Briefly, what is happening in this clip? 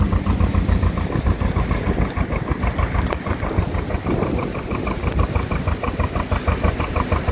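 Narrowboat's diesel engine running under way with a steady, even beat.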